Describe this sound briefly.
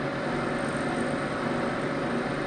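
Vertical milling machine spindle spinning up.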